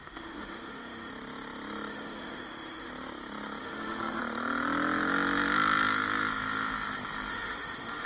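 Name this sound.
dirt bike engine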